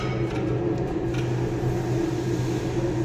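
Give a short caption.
Electric drive of a three-roller profile bending machine running with a steady hum as its rollers feed a mirror-frame profile through, bending it into a curve.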